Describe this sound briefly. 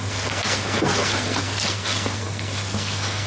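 Nylon webbing strap rustling and sliding as it is threaded through a plastic backpack buckle, with scattered small plastic clicks and scrapes, over a low steady hum.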